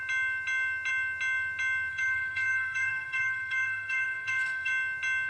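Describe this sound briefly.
The last cars of a freight train rolling past fade out while a grade-crossing signal rings.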